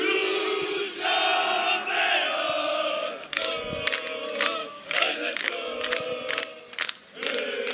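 Group of football supporters chanting loudly in unison, with regular sharp claps joining in from about the middle of the chant.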